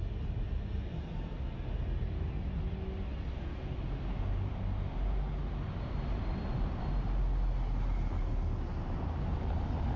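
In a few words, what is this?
street ambience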